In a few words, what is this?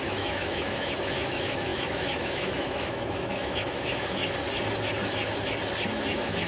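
sandpaper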